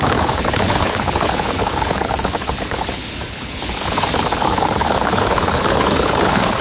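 Giant bamboo in the wind: leaves rustling and the tall culms knocking and rubbing against each other in a dense run of small clicks. The sound eases for about a second near the middle, then picks up again.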